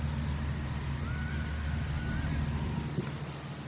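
Outdoor sports-field ambience with a steady low rumble and a faint wavering tone in the middle. A single sharp knock comes about three seconds in.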